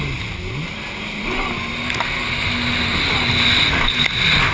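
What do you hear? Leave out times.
Racing jet ski engine at speed, its pitch rising and falling again and again as the throttle is worked through the chop, with a constant rush of wind and spray over the helmet microphone and scattered sharp slaps of the hull on the water.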